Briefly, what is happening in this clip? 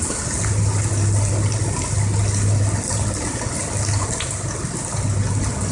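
Steady hiss of rain on wet pavement and grass, with scattered light ticks and a low rumble that comes and goes.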